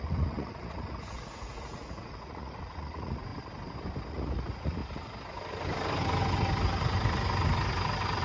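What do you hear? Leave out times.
Scania G490 tipper truck's diesel engine idling steadily.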